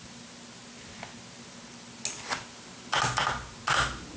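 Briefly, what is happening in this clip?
Computer keyboard keystrokes, faint and sparse: a few single key clicks.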